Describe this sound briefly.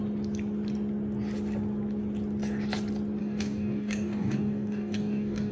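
Close-up chewing and biting of fried chicken, with many small wet, smacking clicks, over a steady low hum.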